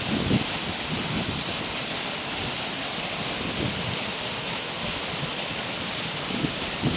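A tall mountain waterfall, about 80 m high, pouring onto rock: a steady hiss of falling water with uneven low rumbling underneath.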